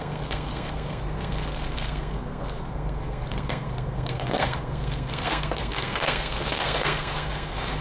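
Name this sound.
plastic bag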